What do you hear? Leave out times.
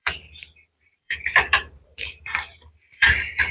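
Metal spoons and forks clinking against plates.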